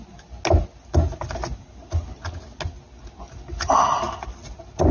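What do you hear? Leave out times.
Scattered light clicks and taps of a wire dust-boot retention ring and a plastic pry tool against a brake caliper as the ring is worked into its groove around the piston boot.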